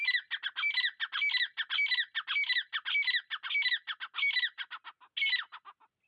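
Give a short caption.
Grey francolin calling.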